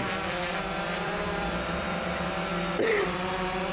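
DJI Phantom quadcopter hovering, its four electric motors and propellers giving a steady multi-tone whine. About three seconds in, a short squeal drops quickly in pitch over it.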